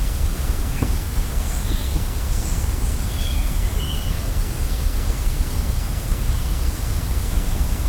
Le vieux fort de lîle Chausey face à la mer, Granville, France - 010 AMB ILE CHAUSEY MER CALME MAT DE BATEAU EN METAL OISEAUX GOELANDS INSECTES AVION MIX PRE 6 HAUN MBP 603 CARDIO ORTF -42LUFS